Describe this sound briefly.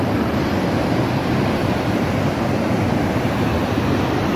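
Steady rushing of a fast mountain river tumbling over rocks, an even white-water roar with no breaks.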